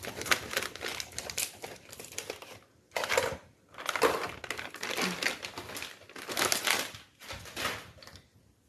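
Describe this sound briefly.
Thin plastic packaging bag crinkling and rustling in irregular bursts with short pauses, as a bag of dried soy-protein 'ribs' is handled and emptied into a bowl of soaking water.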